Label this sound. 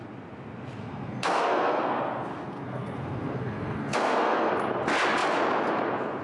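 pistol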